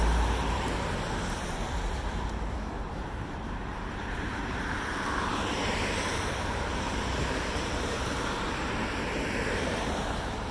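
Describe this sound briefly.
Road traffic on a city boulevard: cars passing one after another, each swelling and fading.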